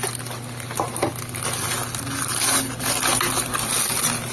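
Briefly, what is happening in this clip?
Unboxing by hand: a small cardboard box's flaps being opened.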